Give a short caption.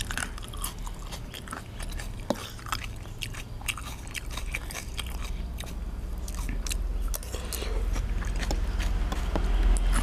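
Close-up chewing and biting of spicy chicken-feet salad with instant noodles: wet mouth sounds with many small crunches and clicks scattered throughout.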